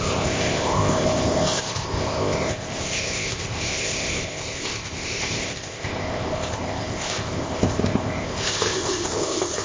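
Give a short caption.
Upright vacuum cleaner running steadily while it sucks up a chunky mix of debris, with irregular clicks and crackles as pieces rattle through the machine.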